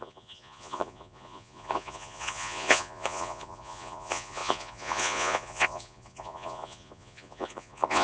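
Footsteps crunching and scraping through dry leaves and wood-chip mulch, an irregular crackle with a few louder crunches about two and a half seconds in and again near the end.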